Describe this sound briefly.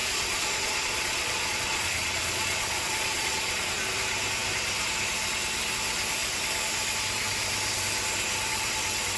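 Sawmill band saw cutting teak timber: a steady mechanical running noise of the blade feeding through the wood.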